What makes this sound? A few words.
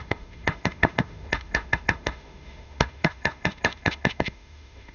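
hammer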